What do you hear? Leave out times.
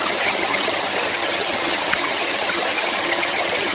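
Creek water running and splashing around a plastic gold pan being worked under the surface to wash out gravel and clay.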